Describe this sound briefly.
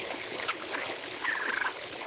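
Fountain water trickling and splashing steadily as a blue-headed Amazon parrot bathes in it.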